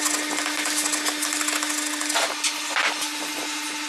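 Hand chisel paring shavings from a wooden block: a run of small scraping, splintering clicks, with one sharp knock about three seconds in, over a steady low hum.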